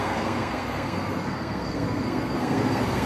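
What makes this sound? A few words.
motorcycle engine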